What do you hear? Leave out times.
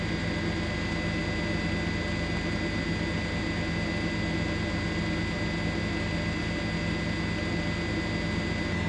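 Steady helicopter engine and rotor noise.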